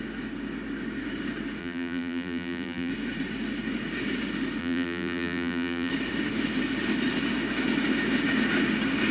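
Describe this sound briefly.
Green John Deere tractor with a front hopper, pulling a tine harrow and roller combination through rapeseed stubble. The engine drones steadily with a high whine over it, growing steadily louder as it comes closer.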